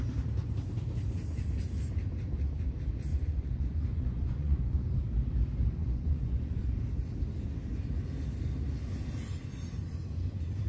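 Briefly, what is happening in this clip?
BNSF double-stack container train of loaded well cars rolling past: a steady low rumble of steel wheels on rail.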